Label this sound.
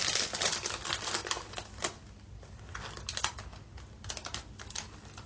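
hamster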